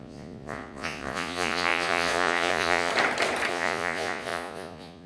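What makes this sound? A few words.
audience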